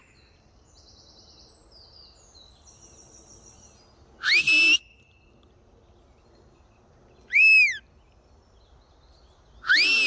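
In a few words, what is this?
whistled call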